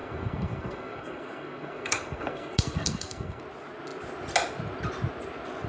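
A handful of sharp metal clicks and knocks as hands work at a motorcycle's rear drum brake and brake arm, the loudest about four seconds in, over a steady background hum.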